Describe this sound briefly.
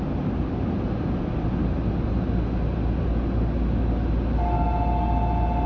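JR 313 series electric train running steadily along the line, its continuous low rumble heard from inside the leading car.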